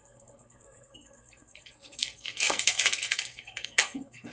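Handling noise as a smartphone is set down into its cardboard box tray: a dense flurry of rustling clicks a little past halfway, then one sharp tap about four seconds in.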